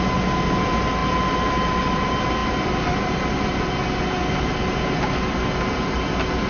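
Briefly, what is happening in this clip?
Fendt 516 Vario tractor driving its Dalen front-mounted snow blower at work: a steady, loud mechanical drone with a constant whine as the blower throws snow up the chute into a dump truck.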